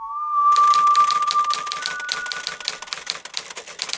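Typewriter keys clacking in rapid typing, starting just under a second in, over a steady high whistled tone that steps up in pitch and fades out a little past the halfway mark.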